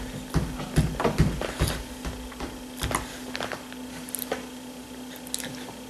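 A toddler chewing while handling a spoon and fork at the table: scattered clicks and taps of the cutlery against the bowl and placemat, with a few dull thumps about a second in.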